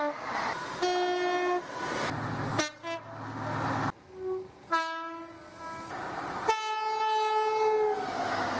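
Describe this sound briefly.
Train horns sounding a long run of short multi-tone blasts, the pitch changing from note to note, with the rumble of trains running through in between.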